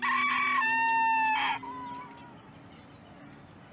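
A rooster crowing once: a loud cock-a-doodle-doo just under two seconds long, trailing off into a faint tail.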